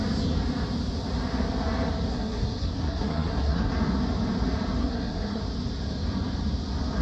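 Steady low rumble of a jet airliner's engines as it climbs away after takeoff.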